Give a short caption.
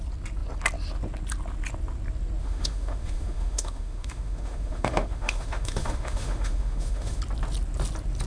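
A person eating rice and mutton curry by hand: wet chewing and lip smacks with many short clicks, and fingers mixing and scraping food on the plate, over a steady low rumble.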